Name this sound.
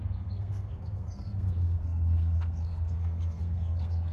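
birds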